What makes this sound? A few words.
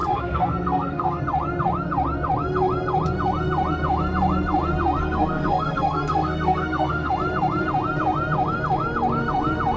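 siren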